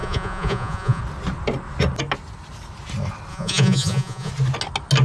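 Scattered metallic clicks and clinks of a steel wrench working the nut on an outboard's steering drag link, in short irregular groups.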